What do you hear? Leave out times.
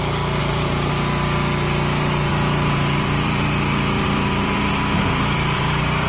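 Small gasoline engine of a Vermeer walk-behind chain trencher running steadily while the machine is driven.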